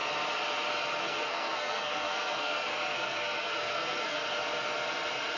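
Black Diamond professional hair dryer running steadily on hair: a constant rush of blown air with a faint motor whine underneath.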